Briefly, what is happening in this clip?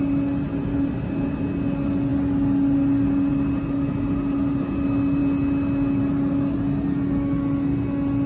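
Oscillating-knife flatbed cutting machine running, a steady mechanical hum with a strong droning tone.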